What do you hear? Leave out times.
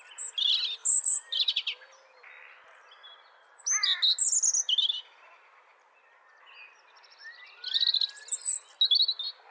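European robin singing.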